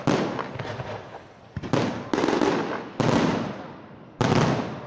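Aerial firework shells bursting overhead in quick succession: about six or seven sharp bangs at uneven spacing, each trailing off in a fading echo.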